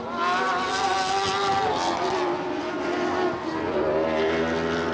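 Engines of several short-course off-road race trucks running hard around a dirt track, more than one engine note at once. The pitch climbs soon after the start, drops around two seconds in and climbs again about four seconds in as they accelerate and back off.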